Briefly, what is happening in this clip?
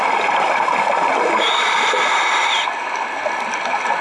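Scuba diver breathing through a regulator, heard underwater.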